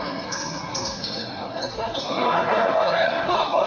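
A basketball bounced on a gym floor, a few sharp thuds, with players' and spectators' voices in the hall that grow louder from about halfway.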